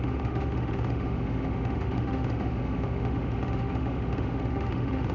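Steady low mechanical hum, unchanging, as from a running motor.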